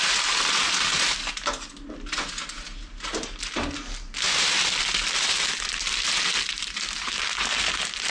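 Plastic bread bag crinkling as it is handled and closed up, in irregular rustles that are loudest about four and a half seconds in.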